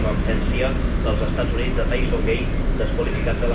Barcelona: Tram stop with radio
Barcelona, Spain